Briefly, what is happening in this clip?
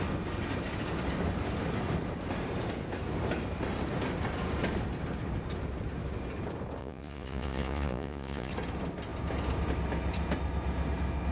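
Coal train hopper cars rolling past, wheels clicking over rail joints.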